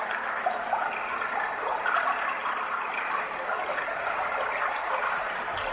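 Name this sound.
rushing noise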